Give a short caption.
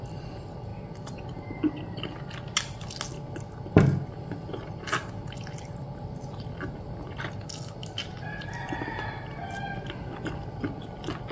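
Close-up eating sounds: biting and chewing fried chicken, with scattered crisp crunches and wet mouth clicks over a steady low background hum.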